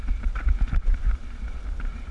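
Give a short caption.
Wind buffeting the microphone of a camera riding on a mountain bike, with rattles and knocks from the bike and its tyres rolling over a rough, stony track.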